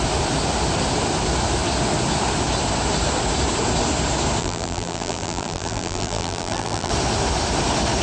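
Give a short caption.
Mountain stream rushing steadily over rocks, with a small cascade spilling into a pool.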